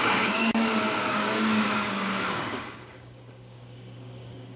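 Philco countertop blender running, blending a thick chili-pepper and mustard sauce, then switched off about three seconds in.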